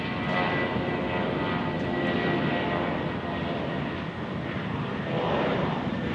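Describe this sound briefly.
Airbus A320 twin jet engines at takeoff thrust as the airliner runs down the runway and lifts off.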